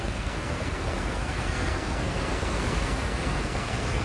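Steady rushing noise of strong wind from a waterspout, heaviest at the low end, with wind noise on the microphone.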